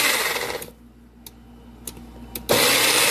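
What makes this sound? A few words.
blender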